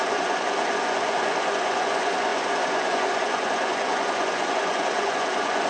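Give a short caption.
Milling machine plunging a large shop-made two-flute 2-inch ball nose end mill straight into mild steel without a pilot hole.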